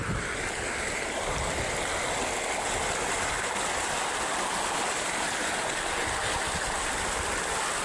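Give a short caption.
Shallow river water running over rock ledges and through small riffles: a steady, continuous rush.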